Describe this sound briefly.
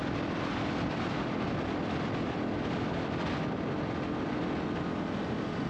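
2021 Yamaha XT250's single-cylinder engine running steadily at cruising speed, heard through the camera's own built-in microphone under a dense rush of wind and road noise.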